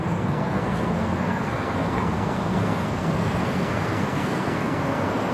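Busy city street traffic: cars and motorbikes driving past, a steady, even wash of engine noise.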